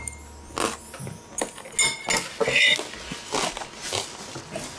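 Metal fork clinking and scraping against a ceramic bowl while eating, a string of short, separate clicks and knocks, the first with a brief ring.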